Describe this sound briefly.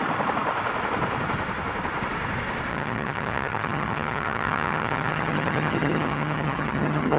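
Boeing CH-47 Chinook helicopter's tandem rotors and twin turboshaft engines at take-off power as it lifts off and climbs away: a steady, dense roar that swells a little now and then.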